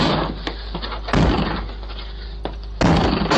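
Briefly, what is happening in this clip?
Repeated heavy kicks against a front door, heard through a doorbell camera's microphone.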